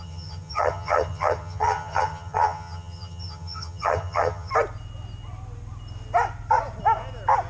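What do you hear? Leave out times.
Sled dogs in harness barking in quick volleys of three to five barks.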